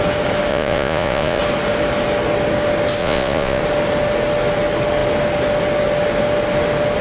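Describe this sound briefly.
Gas-fired crucible furnace running at full fire.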